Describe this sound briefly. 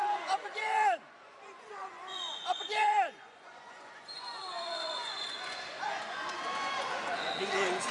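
Coaches and spectators shouting short calls across a large arena, with several sharp, loud peaks standing out.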